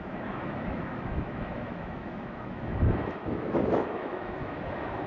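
Airbus A319-111's CFM56 jet engines heard from afar as the airliner flares low over the runway just before touchdown: a steady rushing noise with a faint high whine in the first half. A couple of gusts of wind hit the microphone about halfway through.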